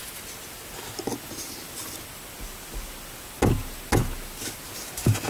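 Two sharp knocks about half a second apart, a little over halfway through, with a few faint clicks before them.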